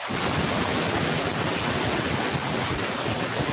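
Steady hiss of background noise picked up by a video-call participant's open microphone, cutting off suddenly just before the end.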